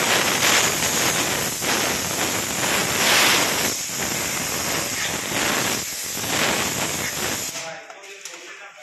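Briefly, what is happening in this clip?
Compressed-air spray gun hissing as it blasts cleaning spray onto the exposed clutch-side crankcase and gears of a motorcycle engine.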